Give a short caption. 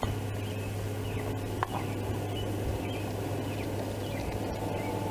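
Scattered short bird chirps over a steady low hum and outdoor background noise.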